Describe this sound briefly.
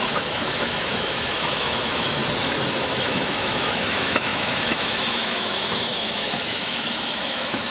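Narrow-gauge steam locomotive, Ffestiniog Railway No 4 Palmerston, running with its train and hissing steam, growing louder as it approaches, with occasional clicks of wheels over the rails.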